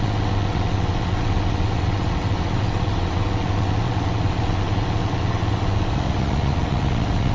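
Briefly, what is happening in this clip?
Scania P410 XT truck's 13-litre six-cylinder diesel running at idle.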